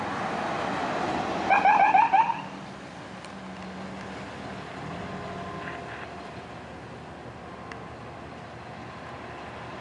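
Emergency vehicle siren giving a short, rapid yelp burst of quick rising chirps about two seconds in, over steady traffic and engine noise.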